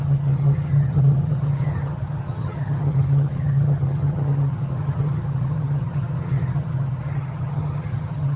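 Outdoor ambience: a steady low rumble, with a short high-pitched chirp repeating about once a second.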